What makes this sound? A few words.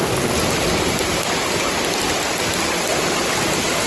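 stream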